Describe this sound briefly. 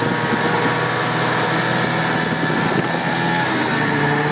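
Arctic Cat ZR snowmobile's two-stroke engine running steadily under way.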